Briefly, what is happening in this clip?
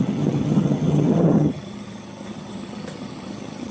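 Trane XL16i 3-ton heat pumps running.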